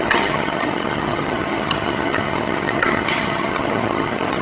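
A few sharp, irregularly spaced plastic clicks as a talking alarm clock's case is handled and its button pressed, the loudest about a third of a second in and about three seconds in, over a steady hiss.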